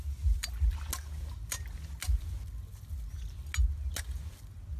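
Machete blade chopping into hard dry ground: a series of sharp, short strikes, four in the first half and two more near the end.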